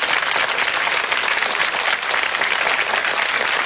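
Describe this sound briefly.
Studio audience applauding.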